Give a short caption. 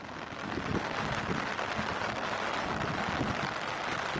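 Heavy rain falling steadily in a dense hiss, with gusts of wind buffeting the microphone.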